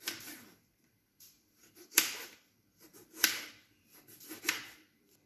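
Kitchen knife slicing through tomatoes and knocking on a plastic cutting board: a handful of separate cuts about a second apart, the two in the middle sharpest.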